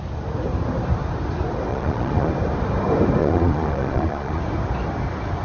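Outdoor ambience: a steady low rumble, with a broader noise, like distant traffic, that swells about half a second in, peaks past the middle and fades again.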